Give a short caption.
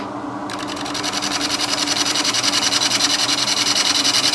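Wood lathe running with a steady hum while a bowl gouge faces off a large pippy oak platter blank, the cut chattering rhythmically as the tool jumps off the knots.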